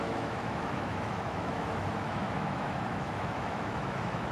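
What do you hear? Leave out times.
Twin-engine jet airliner on its landing rollout: a steady, even engine noise with no distinct events.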